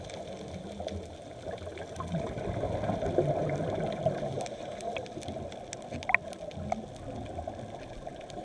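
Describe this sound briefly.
Scuba diver's breathing heard underwater.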